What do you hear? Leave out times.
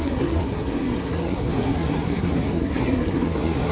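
Interior of a JR 203 electric commuter train running at speed: a steady, loud rumble of wheels on the rails and the moving carriage.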